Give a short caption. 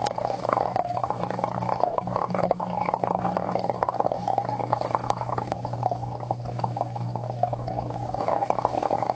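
Aquarium water heard through a submerged waterproof camera's microphone: a steady low hum with gurgling water.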